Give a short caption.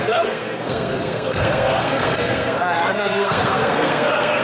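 Basketball bouncing on a wooden gym floor, with players' voices calling out, all echoing in a large gymnasium.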